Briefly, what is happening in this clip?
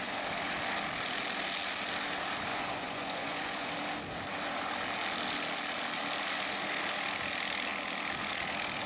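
MD 500-series helicopter hovering close by: steady turbine whine and rotor noise, holding an even level and pitch.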